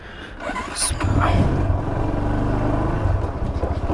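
Motorcycle engine running steadily after coming in about a second in, its pitch briefly rising just after it starts.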